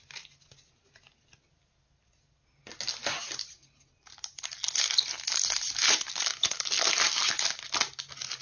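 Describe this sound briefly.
Foil Pokémon booster pack wrapper crinkling and tearing as it is torn open by hand.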